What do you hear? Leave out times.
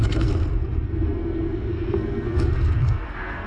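Wind rushing over the microphone of a camera mounted on a moving bicycle, a steady low rumble with scattered rattles and knocks from the road.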